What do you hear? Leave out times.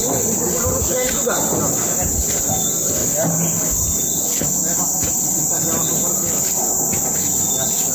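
Insects drone steadily in a continuous high pitch. Footsteps sound on a dirt path, and faint voices talk in the background now and then.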